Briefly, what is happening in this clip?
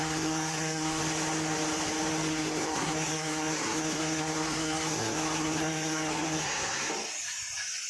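Angle grinder with a core bit boring a hole through wet granite: a loud, steady motor whine with the grinding of the bit in the stone.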